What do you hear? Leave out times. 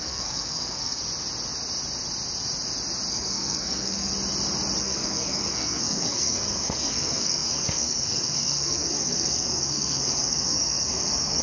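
Insect chorus chirring steadily and high-pitched.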